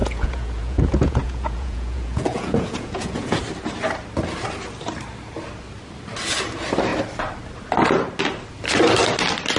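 A cardboard box being opened and unpacked by hand: flaps and packaging handled, with a few light knocks about a second in and bouts of rustling from plastic and paper wrapping, busiest in the second half.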